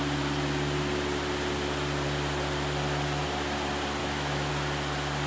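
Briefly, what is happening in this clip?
Heavy rain falling on a corrugated metal roof and pouring off its edges in a steady hiss, with a steady low hum underneath.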